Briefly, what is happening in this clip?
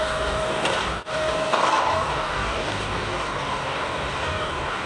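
Rail-mounted excavator running steadily, its engine and hydraulics working as the long chain-bar arm is raised.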